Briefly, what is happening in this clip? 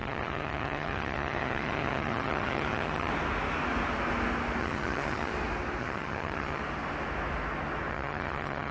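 A heavy freight train rolling on the rails: a steady, continuous rumble with a low steady hum, with a VL8 electric locomotive pushing at the rear.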